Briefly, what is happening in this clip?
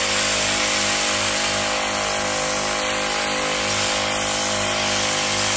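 Parkside PRDSP 20-Li A1 cordless backpack sprayer's electric pump running at its high-power setting: a steady hum with the hiss of the mist from the spray lance.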